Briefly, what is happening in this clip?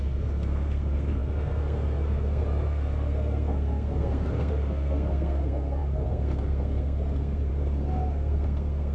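Honda Activa scooter's single-cylinder engine running steadily while the scooter is ridden, under a strong constant low rumble.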